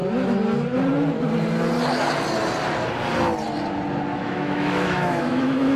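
Racing cars, Le Mans-type sports prototypes and Porsche 911 GT3 GT cars, driving past one after another. Several engine notes overlap, their pitch rising and falling, with two louder pass-bys about two and five seconds in.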